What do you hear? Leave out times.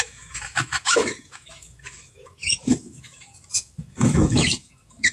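Budgerigars chirping in short, scattered calls with pauses between them.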